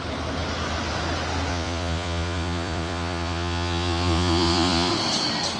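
Heavy Hino dump truck's diesel engine running as the truck drives close past. The low engine hum grows louder, peaking about four and a half seconds in.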